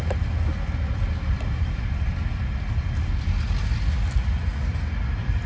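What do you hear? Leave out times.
Steady low vehicle rumble.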